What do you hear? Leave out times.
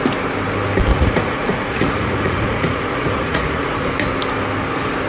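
Wooden slotted spatula stirring a thin curry in a stainless steel pot, with scattered light knocks and clinks against the pot over a steady low hum.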